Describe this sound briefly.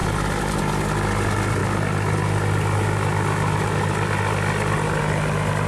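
Diesel engine of a steel river barge passing close by, a steady low drone, over water splashing from the jets pouring off its hull.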